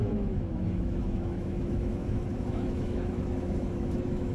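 Scania K230UB city bus's five-cylinder diesel and drivetrain running under way, heard from inside the cabin: a low rumble with a steady whine that dips slightly in pitch about half a second in, then holds.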